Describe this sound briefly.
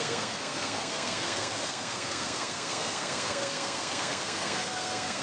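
Heavy rain falling steadily on wet pavement and parked cars, an even hiss with no let-up.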